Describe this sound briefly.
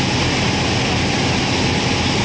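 Passenger ferry's engines running with a steady low drone and a constant higher whine above it, heard from the open deck.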